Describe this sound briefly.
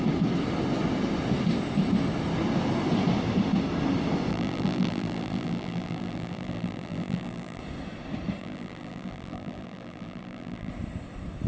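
Long container freight train running past on an electrified line: a steady rumble with a rhythmic clatter of wheels over the rails.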